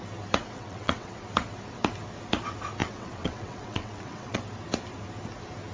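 A run of sharp clicks or snaps at a steady pace, about two a second, over a low steady hum.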